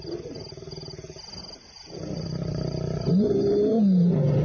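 Male lion growling into a roar. It builds from about two seconds in, is loudest just after three seconds with a wavering pitch, and cuts off just before the end.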